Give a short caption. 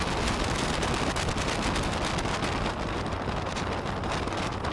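Aeronca Chief light taildragger taxiing on a grass field: wind buffets the fuselage-mounted microphone over the steady low drone of its engine, with quick rattles and knocks from the airframe rolling over rough ground.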